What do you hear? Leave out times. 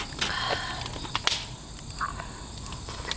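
Crickets chirping steadily, with scattered sharp crackles and pops from a burning campfire.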